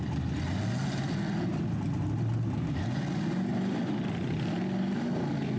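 Lifted square-body Chevrolet pickup on tall mud tires, its engine running hard and revving, with the pitch climbing about two and a half seconds in, as the tires churn through mud.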